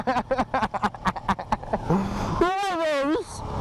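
A man laughing in a quick run of short bursts for about two seconds, then a drawn-out vocal cry, over the steady running noise of a motorcycle on the road.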